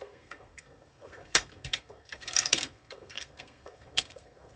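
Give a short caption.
Plastic LEGO bricks and parts clicking and snapping together as they are handled and pressed on, in irregular small clicks with a few louder clusters.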